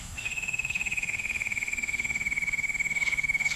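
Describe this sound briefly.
Bush quail calling.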